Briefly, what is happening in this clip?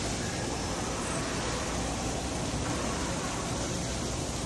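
Makino MC-108 CNC horizontal machining center running a cut on a fixtured part under flood coolant: steady machine noise with the hiss of coolant spraying.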